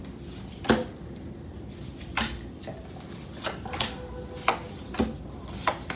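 Tarot cards being dealt off the deck and laid down one after another on a cloth-covered table: a string of sharp card snaps and light taps, about one a second at first and coming quicker in the second half.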